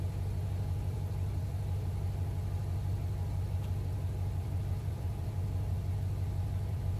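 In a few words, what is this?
truck engine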